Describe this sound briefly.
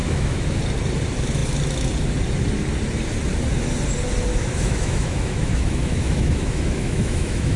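Street ambience of road traffic passing along a city avenue, with wind rumbling on the microphone.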